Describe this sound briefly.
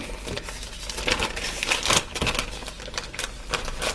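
Thin plastic crinkling and rustling in irregular crackles as a clear disposable plastic glove is worked onto the hands.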